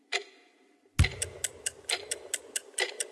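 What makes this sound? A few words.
wall clock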